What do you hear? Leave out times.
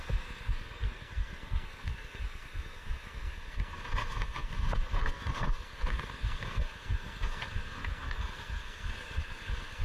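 Mountain creek rushing over rocks, under low rumbling and scattered knocks from a body-worn camera being jostled while its wearer climbs down the boulders.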